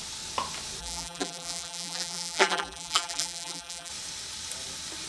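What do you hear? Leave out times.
Sliced chicken sizzling in melted butter in a nonstick pan: a steady hiss with a few light clicks and taps.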